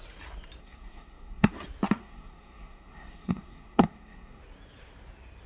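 A handful of sharp, irregular knocks from cooking utensils: one a little under one and a half seconds in, a quick pair just after, and two more around three and a half seconds in. They sit over a faint outdoor background.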